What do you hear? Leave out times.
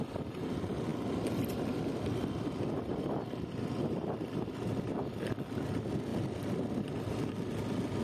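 Steady engine drone and wind rush heard from on board a motorcycle riding at an even speed along a road.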